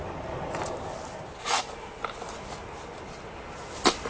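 Small steel parts handled on a wooden workbench: a few light clicks and taps, with one sharp knock about four seconds in.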